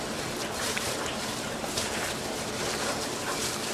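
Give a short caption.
Food sizzling and crackling in hot oil at a street-food cooking station: a steady hiss with many small pops and clicks throughout.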